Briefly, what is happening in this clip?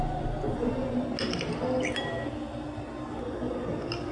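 A few light clinks of a metal spoon against a ceramic bowl.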